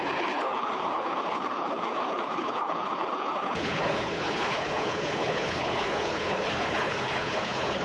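Rockets launching from a multiple rocket launcher: a loud, continuous rushing blast of rocket exhaust. About three and a half seconds in it turns fuller and deeper, with a heavy low rumble.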